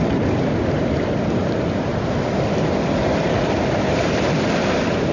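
Small waves lapping and washing up on a sandy beach, a steady wash with one louder wash of hiss near the end.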